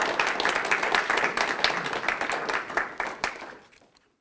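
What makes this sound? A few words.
audience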